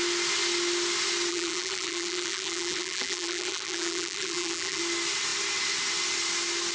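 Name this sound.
car wash equipment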